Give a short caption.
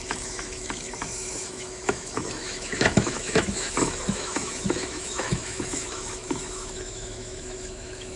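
Garden pressure sprayer's water jet hissing and splattering onto the plastic inside a washing machine's detergent-drawer housing.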